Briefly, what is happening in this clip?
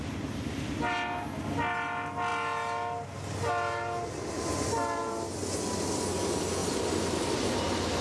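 A freight train led by two GE C44-9W diesel locomotives approaches, its rumble growing louder.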